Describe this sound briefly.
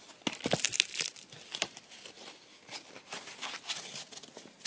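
Cotton lining fabric stiffened with dried wallpaper paste crinkling and crackling as hands bend and crumple it to test its stiffness.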